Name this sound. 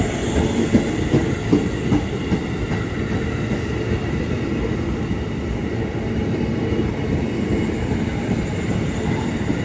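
electric train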